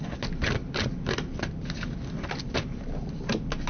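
Tarot deck being shuffled by hand: an irregular run of clicks as the cards slap together, a few each second, with a louder snap just before the end.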